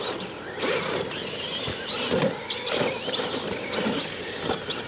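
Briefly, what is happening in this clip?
Radio-controlled monster trucks racing on dirt, their electric motors whining and squealing, rising and falling in pitch as the throttles are worked, with repeated bursts of tyre and drivetrain noise.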